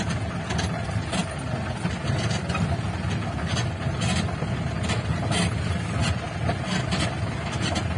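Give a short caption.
Mahindra jeep's engine running under load as it drives over a rough dirt track, heard from inside the cab, with frequent short knocks and clatter as it jolts over the ruts.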